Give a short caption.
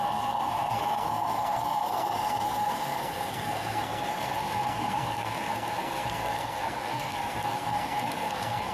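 Model freight train rolling past on garden track.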